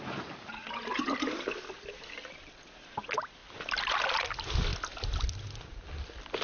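A plastic water bottle being dipped into lake water and filled, with splashing and trickling, and water dripping off as it is lifted out. A sharp knock comes about three seconds in.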